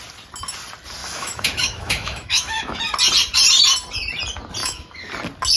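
Parrots in the aviaries screeching and fluttering, with the loudest harsh call about three seconds in, over a run of footsteps along the path.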